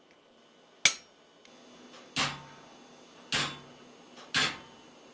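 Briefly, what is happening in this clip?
Hand hammer striking a chisel into a red-hot railroad spike.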